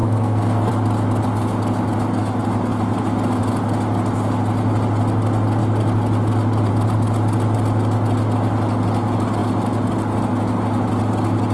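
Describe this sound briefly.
Class 31 diesel-electric locomotive's English Electric V12 diesel engine idling steadily with a deep, even hum, just after a cold start while it is still cold and pouring out thick exhaust smoke (clag).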